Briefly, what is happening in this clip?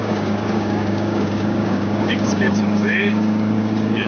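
Goggomobil's small air-cooled two-stroke twin engine running at a steady speed, a constant droning hum heard from inside the car's cabin while driving.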